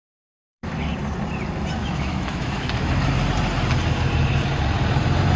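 Pickup truck's Cummins turbo-diesel engine running as the truck drives by, a steady low drone that cuts in about half a second in and slowly grows louder.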